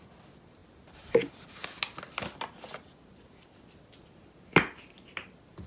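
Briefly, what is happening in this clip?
Sheet of paper torn slowly along the edge of a clear ruler in short stretches, with the paper rustling as it is handled.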